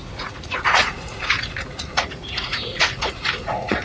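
A man eating noisily from a bowl with a spoon: close chewing and mouth sounds in short, irregular bursts.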